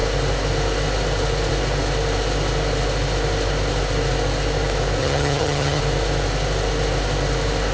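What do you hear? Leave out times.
Boat's engine-room machinery running steadily: a loud, unbroken drone with a strong low hum and a steady mid-pitched tone over it.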